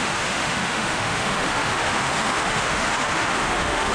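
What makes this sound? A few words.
ocean waves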